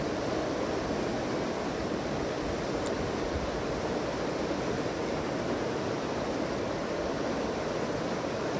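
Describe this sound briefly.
Fast-flowing river rushing over rapids: a steady, unbroken wash of water noise.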